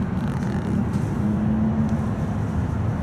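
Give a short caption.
A 71-619A tram running along its track, heard from inside the passenger cabin: a steady low rumble of the wheels on the rails and the running gear, with a few faint clicks.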